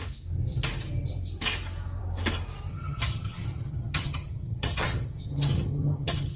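A long-handled garden tool striking the soil in repeated chops, at uneven intervals of roughly a second, over a steady low hum.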